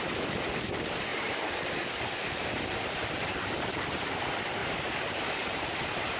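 Ocean waves breaking and washing over a rocky reef shore in a steady rush of surf, with wind rumbling on the microphone.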